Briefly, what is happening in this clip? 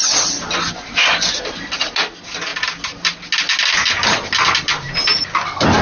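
Scattered taps, knocks and clicks of hand tools and hardware on an aluminium sliding-door frame being fitted.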